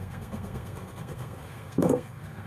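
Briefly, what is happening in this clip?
Pencil sketching on paper: scratchy strokes and rubbing as lines are drawn, broken by a few sharp knocks.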